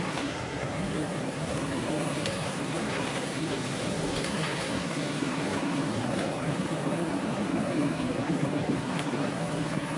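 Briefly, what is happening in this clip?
Diesel engine and hydraulics of a long-reach demolition excavator running steadily under load as its crusher jaws bite into reinforced concrete, with a few faint cracks of breaking concrete.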